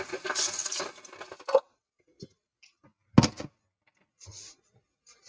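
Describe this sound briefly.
Kitchen handling noise at a stainless steel sink.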